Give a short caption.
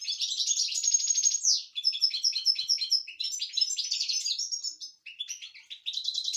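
Caged European goldfinch singing excitedly: long runs of rapid, high notes and trills, in several bouts broken by short pauses.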